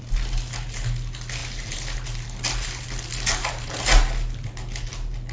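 Foil trading-card pack wrapper being torn and crinkled open by hand: a run of crackling rustles with several sharper tearing bursts in the middle. A faint steady low hum sits underneath.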